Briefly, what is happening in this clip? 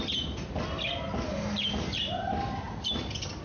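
Small birds chirping.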